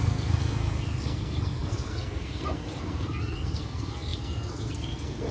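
Birds chirping and twittering in many short, warbling calls, over a steady low rumble.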